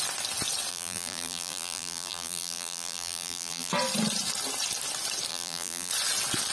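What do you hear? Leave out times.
Sliced onions frying in hot mustard oil in an aluminium kadai: a steady sizzle with scattered crackles.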